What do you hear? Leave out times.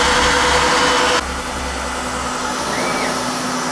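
Workshop power-tool motor noise.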